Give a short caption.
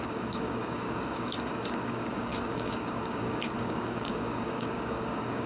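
Squirrel eating seeds from a bird feeder, close to the microphone: scattered sharp crunches and clicks as it bites into the seeds.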